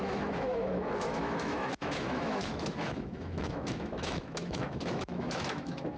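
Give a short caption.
In-car sound of a Vauxhall Nova rallycross car rolling over: the engine running hard.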